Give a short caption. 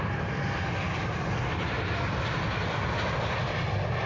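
Boeing 787-8 Dreamliner's GEnx turbofan engines at takeoff thrust: a steady, loud jet roar with a deep rumble.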